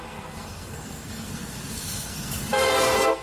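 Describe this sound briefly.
Union Pacific diesel locomotive's air horn on a passing freight train.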